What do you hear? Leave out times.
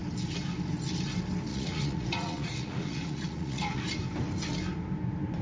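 Popcorn kernels stirred with a metal skimmer in a stainless steel pot, rattling and scraping against the steel, with sharp pops as kernels burst in the heat. A steady low hum runs underneath.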